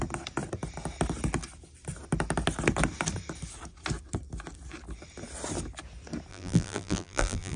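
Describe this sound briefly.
Cats' paws batting, scrabbling and thumping on a cardboard box: a run of irregular taps, knocks and scuffs on the cardboard.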